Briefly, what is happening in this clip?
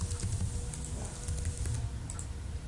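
Typing on a computer keyboard: irregular, quick key clicks over a low hum.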